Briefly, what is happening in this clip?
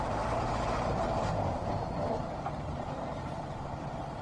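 Tractor and loader engines working hard to pull a heavy steel trawler up the ramp.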